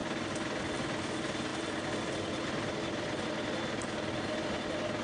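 Fire engine's engine running steadily at the scene: a loud, continuous drone with a fast rattling pulse.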